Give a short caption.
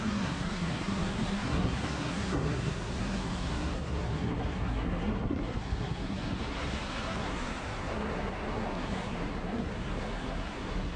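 Water rushing and splashing around a log flume boat as it floats along the channel, a steady wash of noise.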